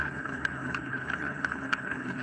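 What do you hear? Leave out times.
Wheels of a dog-pulled rig rolling over a tarmac path, heard from a handlebar-mounted camera.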